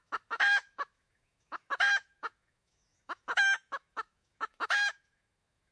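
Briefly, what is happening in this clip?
Red junglefowl hen calling.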